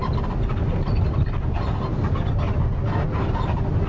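Steady low rumble of a running engine or moving vehicle, with scattered faint clicks and clatter.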